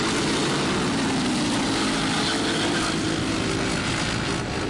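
A pack of Briggs & Stratton Animal single-cylinder four-stroke racing kart engines running together at race speed. Several engine notes overlap and waver in pitch as the karts pass through a turn and pull away down the straight.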